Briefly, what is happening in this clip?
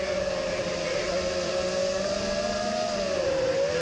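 Eachine Wizard X220 FPV racing quadcopter's motors and 5045 propellers whining in flight at a fairly steady pitch that sags and swells with throttle.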